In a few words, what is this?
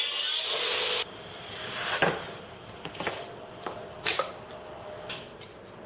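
track saw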